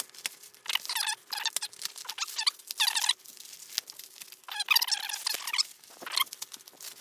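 Plastic wrap being slit with a knife and pulled off a foam-packed bundle: the stretched film crinkles and squeaks in repeated bursts of a second or less.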